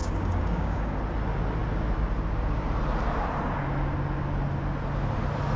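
Street traffic beside the curb: a car passing, its noise swelling about three seconds in, then a steady low engine hum near the end over a constant low rumble.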